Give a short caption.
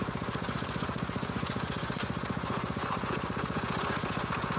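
Small gas-engine water pump running steadily, feeding a high banker.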